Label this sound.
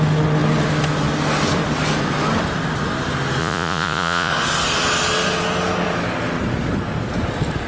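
snowmobile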